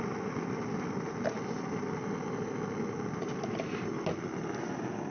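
Steady low rushing noise of the flame burner under the soup pot. About four and a half seconds in comes a single sharp knock, the plastic spice jar being set down on the table.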